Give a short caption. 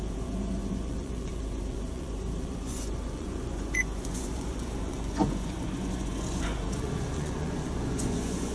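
Idling car engine heard inside the cabin of the stationary car: a steady low hum with a few faint, scattered clicks.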